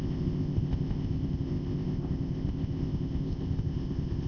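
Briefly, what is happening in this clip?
Steady cabin drone inside a Boeing 777-300ER descending with its wing in view: a deep, even rumble of airflow and engine noise with faint steady high tones above it, unchanging throughout.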